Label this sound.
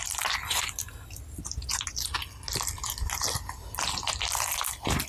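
slime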